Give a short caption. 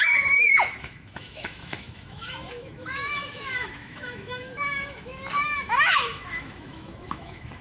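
Children shouting and calling out to each other at play, in repeated bursts of high-pitched voices.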